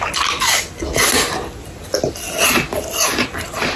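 A person biting and chewing a slice of raw apple: quiet, irregular crunches, the loudest about a second in.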